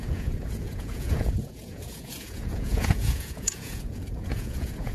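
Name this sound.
wind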